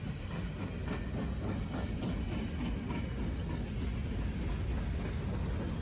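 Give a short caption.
Freight cars of a long mixed manifest train rolling slowly past: a steady low rumble of steel wheels on rail.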